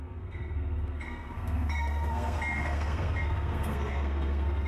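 Amtrak passenger train pulling in alongside the platform, its P32AC-DM diesel locomotive passing close with a steady low rumble that grows louder about two seconds in. A short high ding repeats about every three-quarters of a second over it, like a locomotive bell ringing.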